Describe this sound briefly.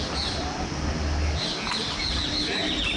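Bird chirping.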